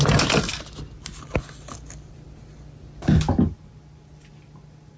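Rustling and clattering of packaged food being moved around by a hand rummaging in a refrigerator, dying away within the first second. A single click follows, then a short clatter about three seconds in.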